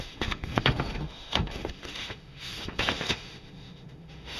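Paper rustling and crinkling as a large folded paper map and letter are handled: an irregular run of short crisp crackles, busiest in the first three seconds and thinning out near the end.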